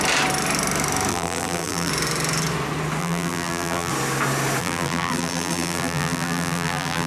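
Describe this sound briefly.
Diesel engine of a Doosan Solar130W-V wheeled excavator running steadily under load while it swings, dumps and digs sand, with occasional knocks and clanks of the bucket.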